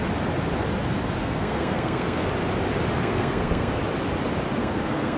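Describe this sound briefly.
Heavy ocean surf breaking on a pebble beach below, a steady rushing wash of waves. Wind buffets the microphone now and then with brief low rumbles.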